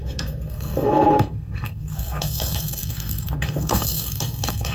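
Small round resin diamond-painting drills pattering and clicking as they are poured from a plastic funnel tray into a small plastic storage container, with a sharper plastic click near the end.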